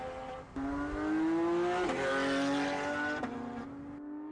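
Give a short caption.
Porsche 991 GT3's naturally aspirated flat-six, breathing through an Armytrix valvetronic exhaust, accelerating hard through the gears.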